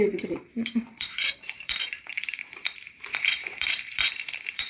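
Mustard seeds sizzling and popping in hot coconut oil in an aluminium wok, the first step of tempering. The hiss starts about a second in and builds, with many sharp ticks and pops.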